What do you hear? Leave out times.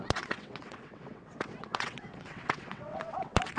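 A horse herd being driven across a field: short shouted calls and many sharp cracks scattered throughout.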